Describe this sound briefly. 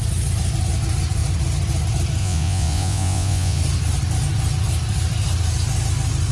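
Supercharged 6.2-litre LSA V8 in a 1971 Chevelle idling steadily with a loud, deep rumble.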